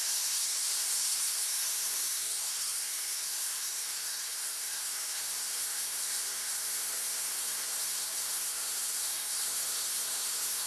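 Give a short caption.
General Electric F110-GE-100 turbofan jet engine running on a test stand, a loud steady hiss with whining tones sweeping upward.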